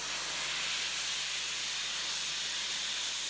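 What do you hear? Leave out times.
Sandblasting nozzle blasting the underside of a reinforced-concrete roof slab: a loud, steady hiss of compressed air and abrasive, cleaning the rust off the exposed reinforcing bars and stripping away the crumbling concrete around them.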